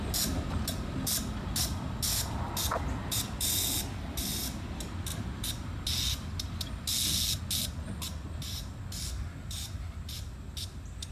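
Empty hopper freight train rolling away, a low rumble of wheels on rail slowly fading, with short irregular hissing bursts over it.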